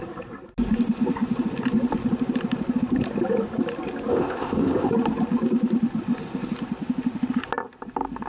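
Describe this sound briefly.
Underwater bubbling and gurgling from a scuba diver's regulator.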